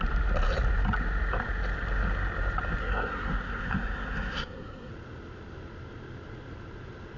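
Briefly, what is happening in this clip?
Underwater sound from a camera on creel gear: a steady drone throughout.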